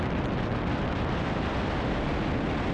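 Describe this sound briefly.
Wind buffeting the microphone of a camera held out of the window of a moving Chevrolet S10 pickup, loud and steady over the truck's road noise.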